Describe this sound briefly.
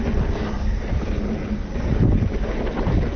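Mountain bike rolling fast along a dirt singletrack: knobby tyres crunching over packed dirt and dry leaves, the bike rattling and knocking over bumps, with wind rumbling on the microphone.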